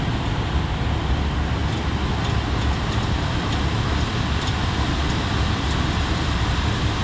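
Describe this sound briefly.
Air-conditioning system running on a cooling call: a steady mechanical hum with the noise of the fan moving air.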